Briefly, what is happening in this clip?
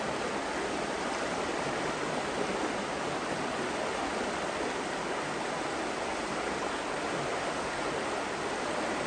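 Shallow rocky creek rushing over stones and small falls, a steady rush of water.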